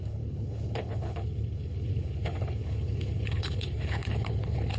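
Single-engine tow plane's piston engine running at taxi power, a steady low drone that grows gradually louder as it approaches, with a few light clicks over it.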